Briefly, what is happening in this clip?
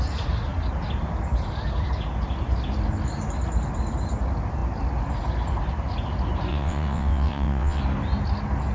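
Many small birds chirping and calling from the trees, short scattered notes throughout, over a steady low rumble.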